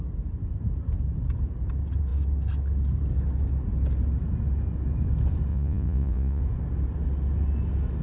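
Deep, steady road and engine rumble heard from inside the cabin of a moving car.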